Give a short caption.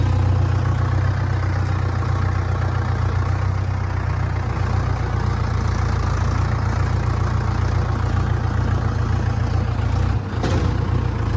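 Farm tractor's diesel engine running steadily at an even speed.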